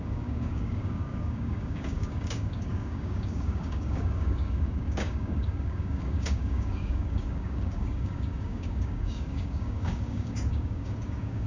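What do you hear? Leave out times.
Solaris Urbino 15 city bus under way, heard from inside the cabin: a steady low engine and road rumble.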